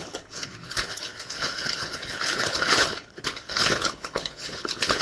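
Brown kraft packing paper being crumpled and rustled by hand, an irregular crackling that pauses briefly about three seconds in.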